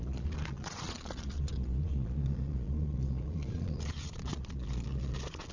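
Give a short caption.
A steady low rumble.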